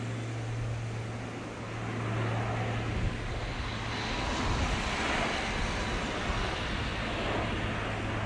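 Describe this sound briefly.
Four Rolls-Royce AE 2100 turboprop engines and six-bladed propellers of a C-130J Super Hercules on approach.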